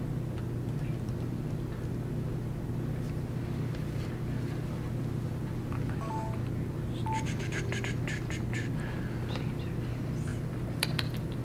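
Room tone: a steady low hum, with a quick run of faint clicks and rustles about seven and a half seconds in and two sharp clicks near the end.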